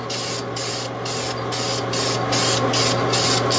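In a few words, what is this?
spray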